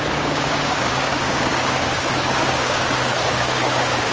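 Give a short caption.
Rushing river water over rapids: a steady, even hiss of flowing water, with a faint low hum underneath.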